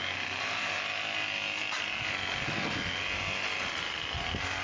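String trimmer running steadily at a distance, a thin buzzing drone. A sharp click about two seconds in and a couple of low knocks near the end come from a box-end wrench on a brake caliper bolt.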